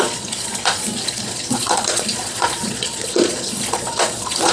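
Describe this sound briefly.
Close-miked chewing and wet mouth sounds from eating a mouthful of chalky, crumbly powder.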